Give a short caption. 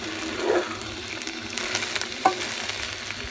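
Raw washed polao rice frying in hot oil and ginger-garlic paste, stirred and scraped around the pan with a wooden spatula: a steady sizzle with the scrape and rustle of the grains. This is the stage of frying the dry rice until the grains turn separate, before water goes in.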